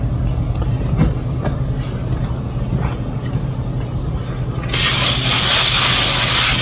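Plastic stucco float being worked over acrylic super fine finish on a foam board, laying the material down: a faint hiss starting about four and a half seconds in, over a steady low hum and a few light clicks.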